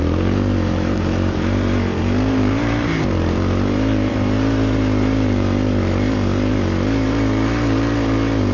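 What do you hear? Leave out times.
Yamaha Raptor 660 quad's single-cylinder four-stroke engine running under throttle while riding, its revs rising and falling continuously.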